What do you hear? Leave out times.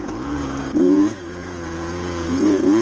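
KTM two-stroke dirt bike engine revving up and down again and again under hard acceleration on a trail. The sound drops off sharply many times as the throttle is shut or a gear is changed. The clutch engages badly, which the rider puts down to a clutch basket notched by the plates.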